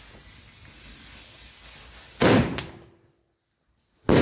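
XXL Thunder firecracker going off with a sharp, loud bang about halfway through, followed a moment later by a smaller second crack. Another loud blast starts suddenly near the end.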